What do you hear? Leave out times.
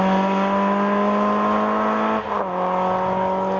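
Renault Clio 2 RS's naturally aspirated four-cylinder engine accelerating hard uphill, its pitch rising through the gears.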